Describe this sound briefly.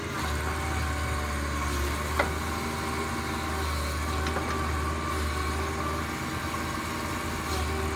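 Kobelco SK60-2 excavator's diesel engine running, with a hydraulic pump whine that steps up and down in pitch as the boom, arm and bucket are worked. A few short clicks come through now and then.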